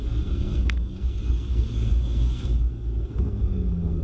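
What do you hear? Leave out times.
Engine of an off-road trial car heard from inside the cabin, revving up and down as it drives over rough ground, with a heavy low rumble and scattered clicks and knocks.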